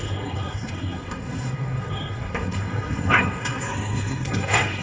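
Street traffic running steadily, with a short vehicle horn toot about three seconds in.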